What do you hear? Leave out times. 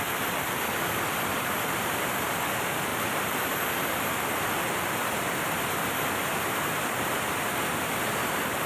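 MAN B&W auxiliary generator diesel engine running steadily, heard as a dense, even wash of loud engine-room noise with no distinct beat.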